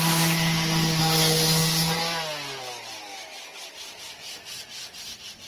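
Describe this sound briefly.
Corded random orbital sander running steadily against a filled plywood speaker cabinet.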